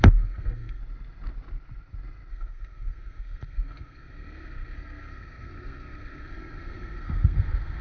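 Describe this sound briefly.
Motorcycle riding over a broken, gravelly road: steady engine and wind rumble with sharp knocks as the bike jolts over bumps.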